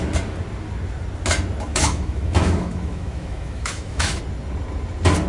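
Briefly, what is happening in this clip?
Bakery work.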